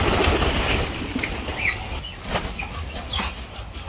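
Muscovy duck beating its wings, loudest in the first second, followed by a few short high chirps and clicks.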